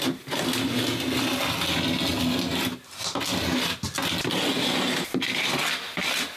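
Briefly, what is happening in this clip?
Putty knife scraping and rubbing across cement backer board in irregular back-and-forth strokes, spreading sealant into the gaps between board and niche, with a few short pauses.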